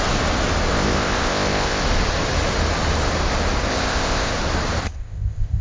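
A loud, steady rushing noise with no pitch that cuts off abruptly about five seconds in, giving way to a lower rumble.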